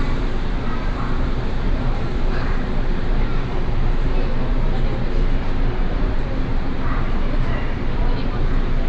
Yuanlin Station, 彰化縣 - At the station platform
At the station platform